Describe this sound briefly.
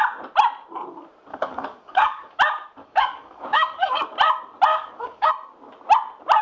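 Cocker spaniel puppy barking over and over.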